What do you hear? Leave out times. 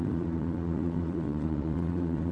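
Boeing 737-800 cabin noise during the climb after takeoff: the CFM56-7B engines and airflow make a loud, steady, deep rumble with a faint steady whine above it, heard from a window seat over the wing.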